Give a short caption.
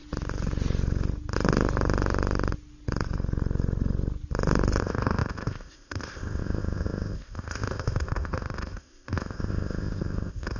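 A domestic cat purring.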